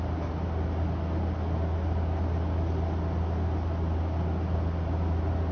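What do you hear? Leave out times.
Steady low mechanical hum, like a running appliance motor, unchanging throughout.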